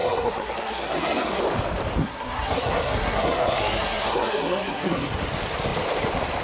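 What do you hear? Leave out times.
Wind buffeting the microphone, a steady low rumble over the sound of sea waves around a boat.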